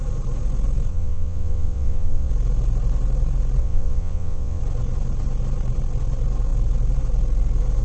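Steady low rumble of a Toyota car's engine idling, heard from inside the cabin; it gets a little louder about half a second in and then holds.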